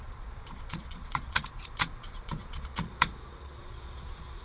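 A screwdriver tip tapping and scraping on the metal horn contacts in a 1976 Chevy Blazer's steering wheel hub makes a quick, irregular run of sharp clicks over about three seconds. This is a hand check of the horn circuit, and no horn sounds.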